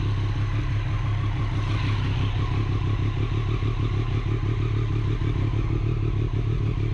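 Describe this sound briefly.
Triumph Street Triple RS 765 cc three-cylinder engine idling through a new Arrow exhaust.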